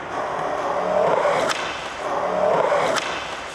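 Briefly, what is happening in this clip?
Skateboard rolling on hard ground, the wheels running with a steady rumble, broken by several sharp clacks of the board popping and landing.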